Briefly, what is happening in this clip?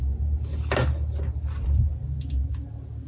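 A small hot glue gun knocking on a tabletop as it is picked up and set down.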